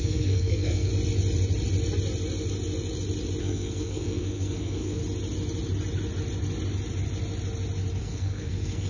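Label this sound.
car engine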